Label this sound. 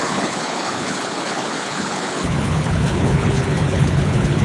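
rain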